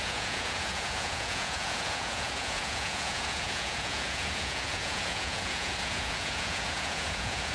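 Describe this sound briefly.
Hailstorm: a dense, steady hiss of hail and heavy rain pelting the ground, trees and roof.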